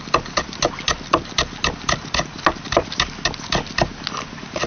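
Crisp kaffir lime leaves being torn from their stems by hand: a quick run of small sharp snapping clicks, about four or five a second.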